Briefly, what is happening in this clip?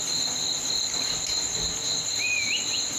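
Crickets chirping.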